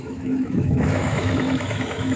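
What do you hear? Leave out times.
Passenger train running: a low rumble of the carriage on the rails under a steady hum.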